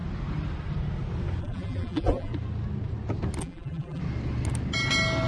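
Countertop blender: a few clicks and knocks as the jar and lid are handled, then, a little over four and a half seconds in, the motor starts and runs with a steady whine, blending an iced drink. A steady low hum lies under it throughout.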